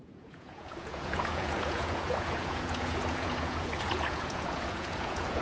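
Low muffled underwater rumble giving way about half a second in to gentle sea water lapping and trickling, with small scattered drips and splashes.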